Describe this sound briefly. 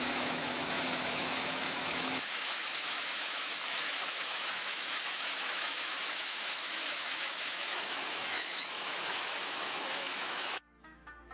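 Loud, steady rushing noise, like rain or wind on the microphone, changing abruptly at each cut between outdoor clips.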